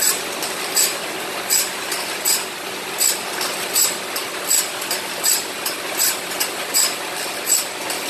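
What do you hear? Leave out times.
Automatic bandsaw blade sharpening machine running: its motor hums steadily while the grinding wheel comes down on the teeth of a large sawmill bandsaw blade one after another, as the blade is fed on tooth by tooth.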